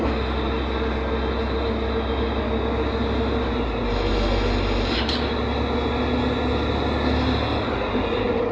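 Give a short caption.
Inside a NefAZ 5299 city bus on the move: the steady drone of its Cummins ISBe diesel engine and drivetrain mixed with road noise, with a few sharp rattling knocks from the body now and then.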